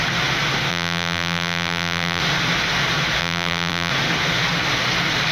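Steady rush of airflow and engine noise on the flight deck of a Boeing 787 on short final, with a constant low hum under it.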